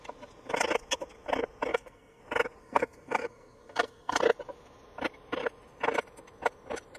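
A mallet repeatedly striking a small chisel held against the centre stump of a dry, long-seasoned black walnut bowl, chipping the hard wood out by hand. The strikes are sharp, separate knocks, about two a second, each with a short ring.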